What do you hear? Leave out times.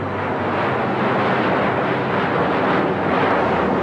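Jet airliner taking off.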